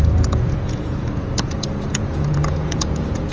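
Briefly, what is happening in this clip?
Typing on a computer keyboard.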